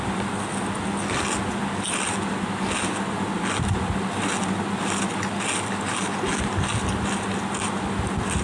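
A person chewing a spoonful of chocolate cake, with irregular small wet clicks of the mouth and light scrapes of a metal spoon.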